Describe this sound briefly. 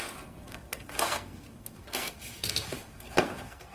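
A cardboard mailing box being opened by hand: scattered tearing and scraping of tape and cardboard.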